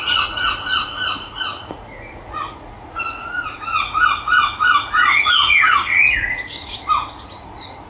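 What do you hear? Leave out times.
Birds singing: two phrases of quick repeated chirping notes.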